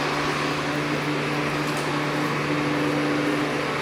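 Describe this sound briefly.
A steady mechanical drone: a constant low hum with an even hiss above it, unchanging throughout.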